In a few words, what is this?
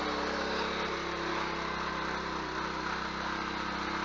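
tiller engine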